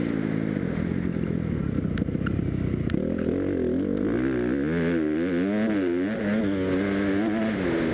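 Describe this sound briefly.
Motocross dirt bike engine revving up and falling away again and again as the rider accelerates and shifts through a lap of a dirt track, heard close from a helmet-mounted camera.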